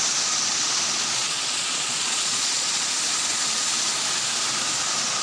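Small waterfall cascading over rocks into a stream: a steady rushing of water.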